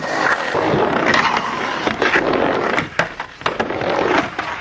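Snowboard edges scraping and sliding over hard snow, broken by several sharp knocks from board hits and landings.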